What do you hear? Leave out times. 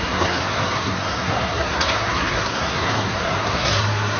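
Steady background hiss with a low hum, broken by a few faint light clicks as a clear plastic case and small metal parts are handled on the workbench.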